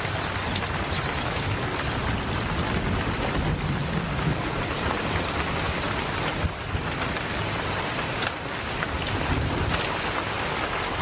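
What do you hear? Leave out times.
Heavy rain pouring onto standing water and a wet yard, a dense steady hiss of drops splashing into puddles.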